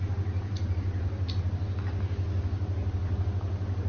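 A steady low hum, with two faint short clicks from eating by hand in the first second and a half.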